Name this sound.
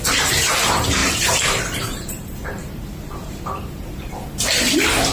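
bath water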